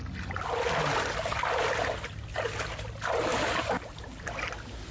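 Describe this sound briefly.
Shallow muddy water splashing and sloshing as people wade and sweep their hands through it, in a few uneven bursts.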